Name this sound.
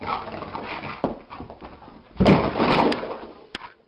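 puppy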